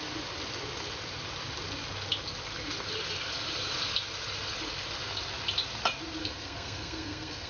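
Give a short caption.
Vegetable fritter batter deep-frying in hot oil in a wok, a steady sizzle with sharp pops and crackles now and then.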